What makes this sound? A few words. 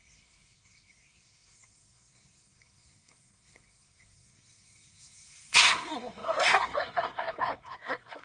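air tent valve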